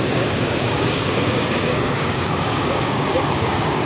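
Steady, loud rushing of a tall jet of water gushing up out of the ground and splashing back down onto the earth.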